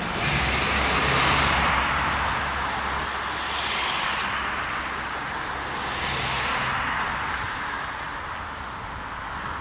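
Road traffic passing close by: one vehicle's engine rumble and tyre noise swell loudest about a half to two and a half seconds in, and more vehicles go by after it over steady traffic noise.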